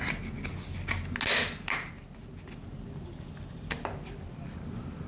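Smartphone being pressed into a hard snap-on back case: rubbing and light clicks, then a loud snap about a second in and a second click half a second later as the case clips on, followed by two small ticks.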